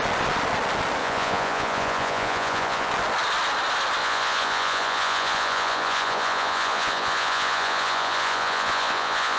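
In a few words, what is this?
rocket motor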